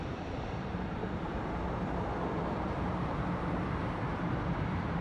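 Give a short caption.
Jet engine noise from a Boeing 767-400ER climbing away after take-off.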